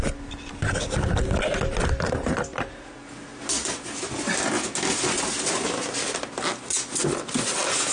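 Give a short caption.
Cardboard box and packing being handled.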